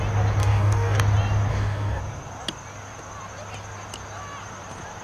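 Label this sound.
soccer game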